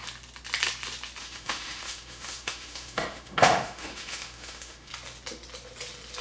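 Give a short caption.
Small plastic baggies crinkling as tiny resin diamond-painting drills are poured and nudged into a glass jar.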